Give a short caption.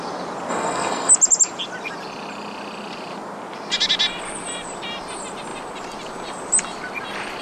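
Small birds chirping.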